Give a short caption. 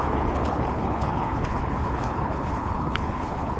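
A person and a golden retriever walking on a leash: footsteps and paws scuffing pavement and rustling dry leaves, with a steady low hum of road traffic.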